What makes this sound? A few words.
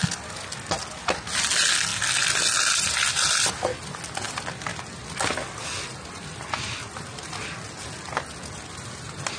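plastic wrapper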